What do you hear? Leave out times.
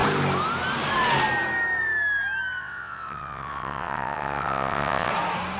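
Police cars speeding past on a highway with sirens wailing. The siren pitch sweeps up and down and drops in one long fall as a car goes by, over engine and tyre noise.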